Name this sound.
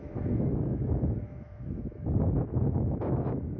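wind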